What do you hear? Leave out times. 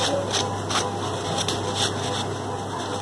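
Cloth wiping dust and thread lint off the bare hand-wheel shaft of a sewing machine: faint, irregular rubbing strokes over a steady low hum.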